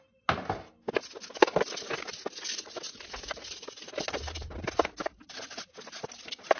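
Irregular scratching and scraping on the M272 engine's metal oil filter housing as its old degreaser-softened gasket is worked loose, in quick uneven strokes that start about half a second in and stop near the end.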